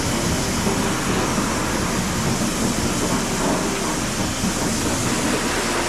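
Pressure-washer jet spraying water over a car's engine bay: a steady hiss of the spray.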